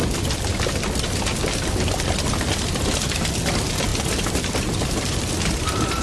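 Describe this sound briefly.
Steady, dense rumbling noise with many small crackles throughout.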